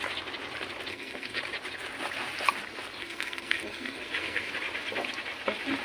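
Dogs panting faintly, with one sharp click near the middle.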